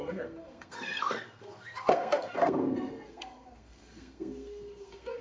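Indistinct voices of people and children talking, with a sharp knock a little past one and a half seconds in.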